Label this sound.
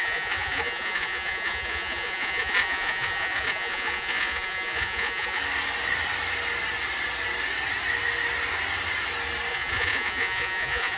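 vacuum cleaner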